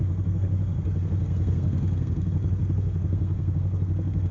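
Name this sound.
motorcycle engine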